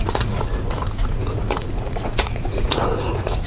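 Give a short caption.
A person chewing and crunching food.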